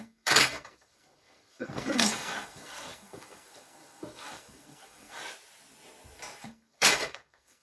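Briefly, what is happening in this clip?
Clothes iron being worked over laundry on a table.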